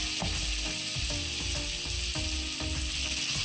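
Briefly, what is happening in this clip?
Soya chunks sizzling as they fry in hot oil in a metal pan, with the knocks and scrapes of a wooden spatula stirring them.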